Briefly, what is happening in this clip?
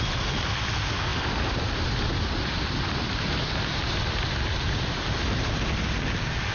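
Steady traffic noise while driving through heavy rain on a wet road: a low wind rumble on the microphone and the hiss of wet tyres.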